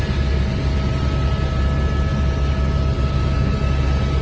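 Helicopter cabin noise in flight: a loud, steady rumble of rotor and engine, with faint steady whining tones above it.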